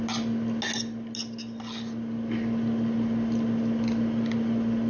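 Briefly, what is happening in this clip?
A metal fork and spoon clinking and scraping on a dinner plate.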